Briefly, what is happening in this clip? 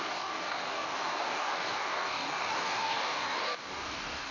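Scania K360iB coach's rear-mounted five-cylinder diesel running as it pulls away past.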